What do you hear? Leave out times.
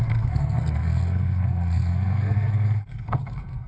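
Off-road 4x4's engine running as it drives over rough dirt and rocky ground, with a steady low drone.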